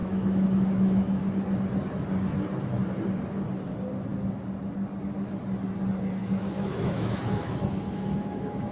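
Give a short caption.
Comeng electric suburban train pulling out of the platform.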